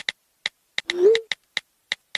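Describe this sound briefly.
iPhone on-screen keyboard clicking under fast, uneven typing.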